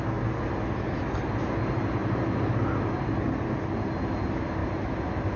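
A steady low mechanical hum with a few pitched tones, unchanging throughout.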